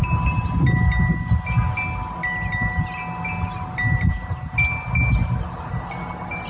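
Wind chimes ringing, several clear pitched tones sounding one after another and overlapping, each held about a second, with low rumbles of wind on the microphone underneath.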